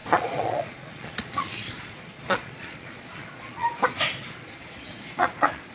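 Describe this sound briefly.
Free-range village chickens (ayam kampung) clucking in short, scattered calls, with a few sharp clicks between them.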